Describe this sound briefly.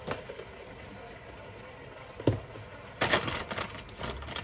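Metal kitchen utensils clinking and scraping: a spoon knocking against a steel measuring cup and a cooking pan, in scattered clusters of clinks with quieter gaps between.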